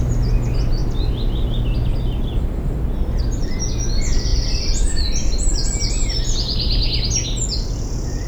Glasson Moss, Cumbria, UK - Bird Trees
Birds, wind in trees, aeroplanes. recorded at the nature reserve Glasson Moss, a peat bog with strange fauna and flora. ST350 mic. Binaural decode